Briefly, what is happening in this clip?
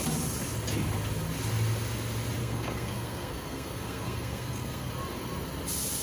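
Inside a LiAZ 5292.67 city bus under way, its YaMZ-53624 compressed-natural-gas engine running with a steady low drone. Sharp bursts of air hiss come from the bus's pneumatic system.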